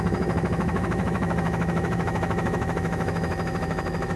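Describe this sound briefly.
Steady drone of a helicopter's engine and rotor heard from inside the cabin.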